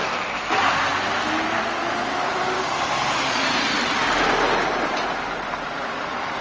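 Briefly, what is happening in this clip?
Heavy trucks driving past one after another in a convoy, the engine and tyre noise swelling as each one passes.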